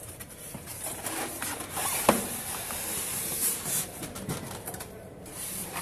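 Polystyrene foam packing and a cardboard box being handled and rubbed as an electric scooter is unpacked, with plastic wrap rustling and a sharp knock about two seconds in.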